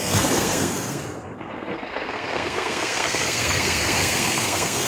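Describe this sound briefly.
Sea waves breaking against a stone seawall and washing over a pebble shore, a continuous rush of surf that swells and ebbs with each wave.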